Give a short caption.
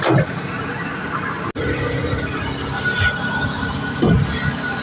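A few sharp metallic clanks from a floor jack and the hand tools lying on it (a sledgehammer, a mallet and a socket set).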